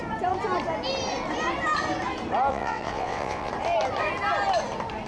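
Scattered, fainter voices of people talking and calling out at an outdoor softball field, over a steady background hum of outdoor noise.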